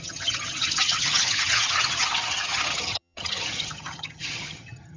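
Milk pouring from a jug into a stainless steel pot, a steady splashing stream that cuts out for a moment about three seconds in and fades near the end.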